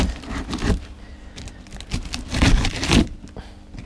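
Plastic-wrapped, taped cardboard box being prised and torn open with a thin metal tool: scraping and crinkling of tape, film and cardboard in a few irregular bursts, the loudest about three seconds in.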